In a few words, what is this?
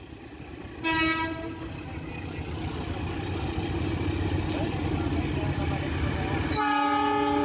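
train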